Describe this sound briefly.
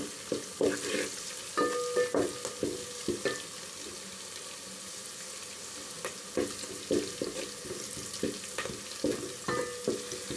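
Chopped onions sizzling in oil in an aluminium pot while a spoon stirs them, knocking and scraping against the pot so that it rings briefly.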